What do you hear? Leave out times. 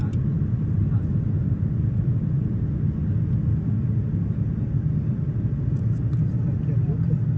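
Steady, loud low rumble of an airliner in flight, heard inside the cabin: engine and airflow noise that holds even throughout.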